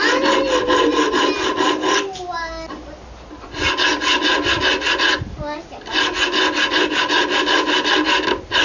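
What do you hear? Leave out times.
Round needle file rasping in the notches on the spine of a 4 mm N690 stainless steel knife blade.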